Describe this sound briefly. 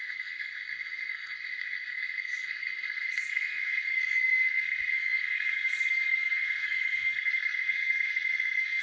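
Steady, shrill drone of a chorus of insects, a constant high buzz that swells and eases slightly in loudness without stopping.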